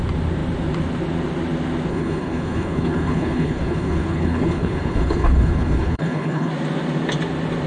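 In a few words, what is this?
rotary tool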